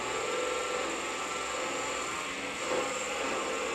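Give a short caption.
Vevor mini lathe running, its motor and gearing giving a steady whine that wavers slightly in pitch, while the tool takes a light turning cut on a 2024 aluminium bar and peels off curling chips.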